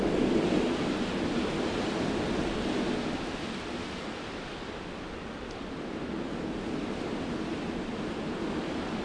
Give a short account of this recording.
A bit of wind noise would be an understatement. Got a bit nervous standing out in that, the locals must think I'm nuts!